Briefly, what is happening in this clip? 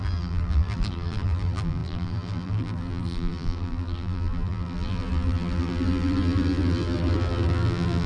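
Low steady rumble of a motor vehicle running.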